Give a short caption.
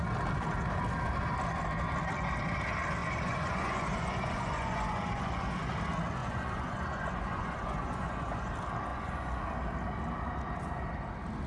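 7¼-inch gauge model Class 47 diesel locomotive running along the track.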